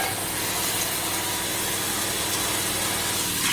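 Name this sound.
tap water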